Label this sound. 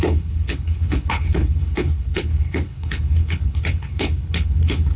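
dough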